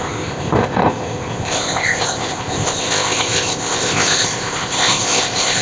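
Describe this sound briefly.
Handling noise.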